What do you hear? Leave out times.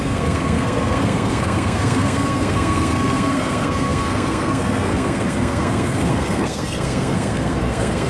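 Passenger train approaching and passing close by.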